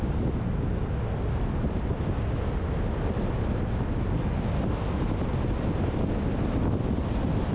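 Steady wind rush and low rumble on the microphone of a camera on a moving car.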